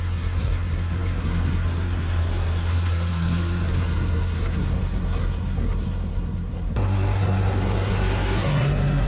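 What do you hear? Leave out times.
Massey Ferguson 390 tractor pulling disc harrows, its diesel engine running steadily.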